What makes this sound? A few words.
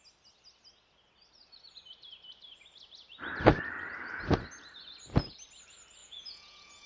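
birds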